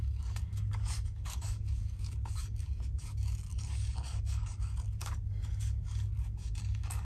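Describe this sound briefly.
Small craft scissors snipping around a paper cutout in many short, irregular snips, with paper handling in between, over a steady low hum.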